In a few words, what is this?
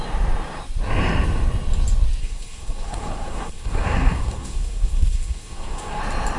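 breathing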